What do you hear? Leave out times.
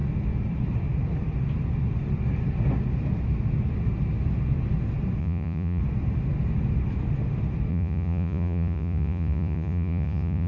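Steady low rumble of a Meitetsu 2200-series electric train running at speed, heard inside the passenger cabin, with a faint steady high whine on top.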